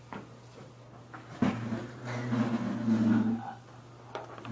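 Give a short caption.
Knocks and clicks.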